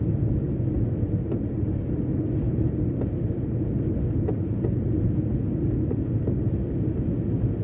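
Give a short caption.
Steady road and tyre noise of a moving car, heard from inside the cabin: a constant low rumble.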